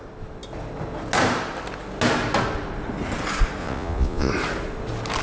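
Metal kitchenware being handled and set down on a stainless steel worktop: a steel mixing bowl and metal baking trays knocking and clattering, with two sharp knocks standing out early on and a few lighter ones after.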